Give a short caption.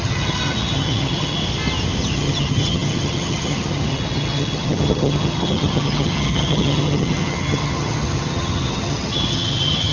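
Indian Railways passenger coach running along the track, heard from its open doorway: a steady rumble of wheels on rails mixed with rushing air, with thin high tones that come and go.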